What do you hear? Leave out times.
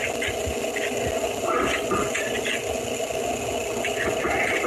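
Vegetable peeler scraping the skin off a potato in short, irregular strokes, faint against a steady low hum.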